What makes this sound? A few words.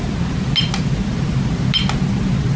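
beauty device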